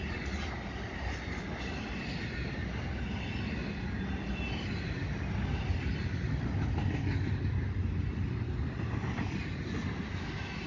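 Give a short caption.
Florida East Coast Railway intermodal freight cars rolling past, loaded with trailers and containers. Steel wheels on rail make a steady heavy rumble, with a faint high wheel squeal now and then.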